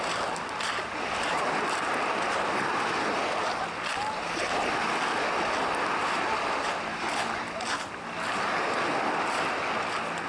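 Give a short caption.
Small Black Sea waves breaking and washing up a shingle beach.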